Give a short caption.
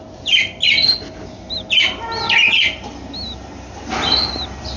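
Budgerigars chirping.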